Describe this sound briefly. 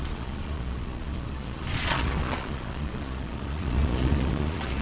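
Vehicle driving slowly over a rough dirt trail: a steady low engine and road rumble that swells a few times, with wind noise on the microphone and a few sharp knocks or rattles.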